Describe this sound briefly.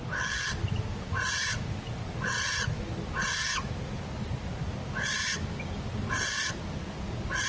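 Barn owl calling.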